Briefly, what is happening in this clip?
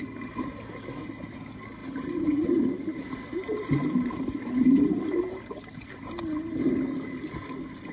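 Pool water heard from underwater: muffled rushing and bubbling from swimmers moving and kicking with fins. It comes in irregular swells.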